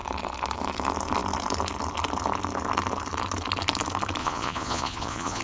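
Liquid splashing and dripping: a steady wet patter of many small clicks.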